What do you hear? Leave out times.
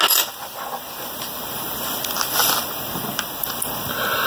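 Light metallic clicks and taps from a brass ASSA Ruko 2 lock cylinder and small tools being handled in a pinning holder.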